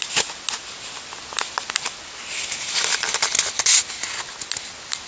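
Scattered sharp clicks, about a dozen at irregular intervals, with a soft rustle in the middle: small handling noises close to the microphone.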